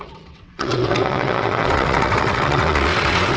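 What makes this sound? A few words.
drill press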